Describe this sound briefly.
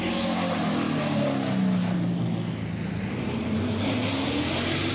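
Racing touring car engine accelerating up and past.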